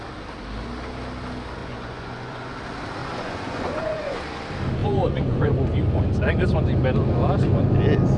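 Jeep engines running at a low idle, with faint voices. About four and a half seconds in, a closer idling engine and people talking get louder.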